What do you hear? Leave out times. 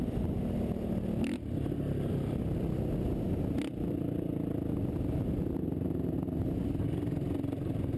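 Honda 450 engine running loudly under the rider, its pitch rising and falling with the throttle.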